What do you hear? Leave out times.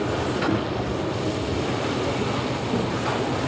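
Loaded coal cars of a freight train rolling steadily past, with wheels clattering on the rails, mixed with the hiss of the trackside sprayers pouring dust-suppressant onto the coal.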